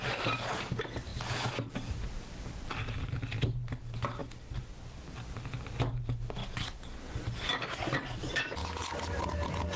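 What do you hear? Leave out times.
Hand carving chisel cutting into a dry wooden board: a run of short, irregular scraping and clicking strokes as the blade pares out the scrollwork, over a steady low hum.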